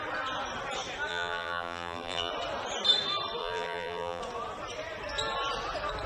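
Basketball game in a large gym: a ball bouncing on the hardwood court among players' and spectators' voices calling out, with the hall's echo. There are a couple of sharp knocks about two and two and a half seconds in.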